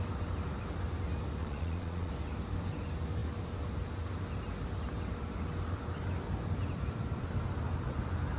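Steady outdoor background: a low, even rumble with faint bird chirps now and then.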